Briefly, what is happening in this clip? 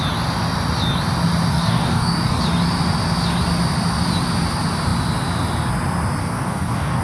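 Outdoor ambience: a steady low hum and a soft hiss.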